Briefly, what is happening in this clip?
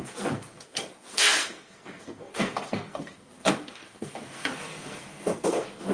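Irregular hard plastic clicks, knocks and rattles as the parts of a YEDOO YD-218 electric fly trap are fitted together and handled.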